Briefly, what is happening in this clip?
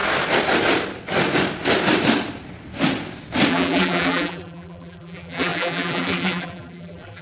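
Metal notched spreader box scraped and dragged through a bed of cement tile adhesive, combing it into ridges. There are about six rough scraping strokes in quick succession.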